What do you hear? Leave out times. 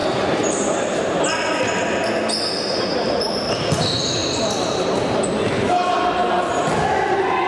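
Futsal ball thudding and bouncing on a sports-hall floor, with short high squeaks of court shoes and indistinct shouts of players, all echoing in a large hall.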